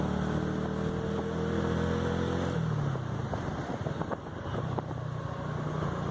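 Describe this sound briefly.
Motorcycle engine running under way.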